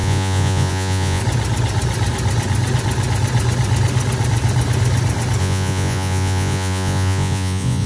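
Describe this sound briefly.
Pontiac 455 stroker V8 idling steadily with a valve cover off, while its rocker-arm nuts are adjusted with the engine running.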